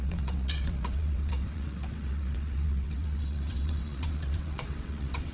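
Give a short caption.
Steel reinforcing wire clinking and rattling as it is fed through and worked with a hand-lever cutting tool: a string of sharp metallic clicks and taps. Under them runs a steady low engine drone.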